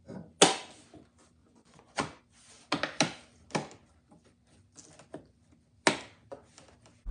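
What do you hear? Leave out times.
Plastic cowl and trim covers being snapped and pressed into place, a run of sharp separate clicks and knocks.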